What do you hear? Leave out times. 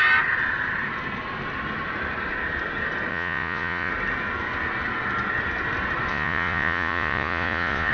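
Model diesel locomotive's onboard sound system blowing its horn.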